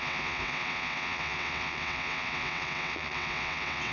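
Steady electrical buzz in the recording, a mains hum made of many even tones with the strongest band high up. Faint taps of a marker writing on a whiteboard come through about three and four seconds in.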